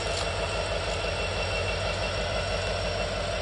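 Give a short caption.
BNSF diesel-electric locomotive's engine running close by, a deep rhythmic throb with steady whining tones over it, as it moves slowly past at the head of its train.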